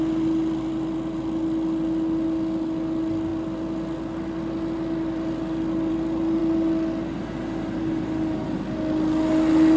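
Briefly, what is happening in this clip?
Billy Goat P2000 stand-on leaf blower running steadily.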